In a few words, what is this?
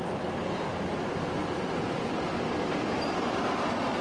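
passenger train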